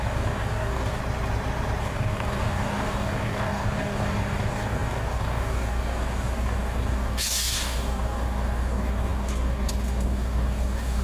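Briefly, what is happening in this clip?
Detroit Diesel DDEC 370 hp truck engine idling steadily, heard from inside the cab.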